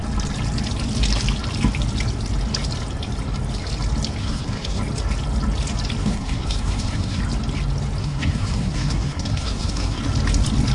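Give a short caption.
Kitchen tap running into a stainless steel sink, with a sweet potato scrubbed by hand under the stream.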